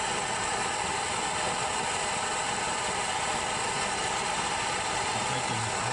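Handheld gas torch burning with a steady hiss, its flame played on a golf cart's driven-clutch shaft to heat loose a seized clutch.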